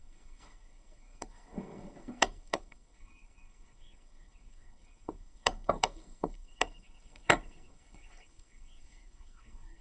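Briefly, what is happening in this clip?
A metal whisk and spoon click and tap against a glass mixing bowl and a ceramic bowl.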